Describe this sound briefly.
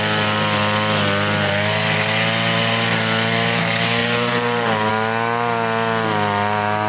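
Stihl FS 90 AV brushcutter engine running while cutting grass, its revs rising and falling as the throttle is worked.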